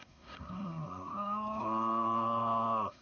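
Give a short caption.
A calf mooing.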